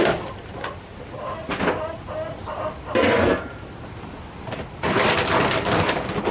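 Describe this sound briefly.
Dry feed poured from a sack into a galvanized metal can.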